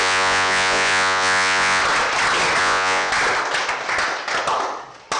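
Audience applauding: loud, dense clapping that dies away about four and a half seconds in, with a last short burst of claps near the end.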